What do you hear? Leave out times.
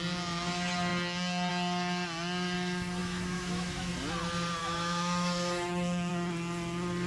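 Several small micro dirt bikes buzzing at high pitch, their throttles repeatedly rising and falling as they climb.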